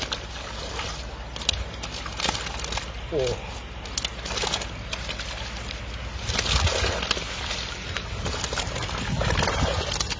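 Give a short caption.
River water sloshing and splashing around a wading angler's legs and a large fish he is holding. The noise swells and fades over the span, with faint indistinct voices at times.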